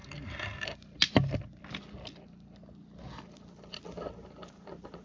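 Dry twigs being handled, snapped and laid onto a small kindling fire, with scraping and crackling. Two sharp snaps about a second in are the loudest sounds.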